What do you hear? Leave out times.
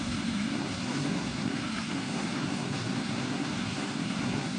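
Avro Lancaster's four Merlin V12 piston engines running together on the ground, all four propellers turning, in a loud, steady drone that holds the same pitch throughout.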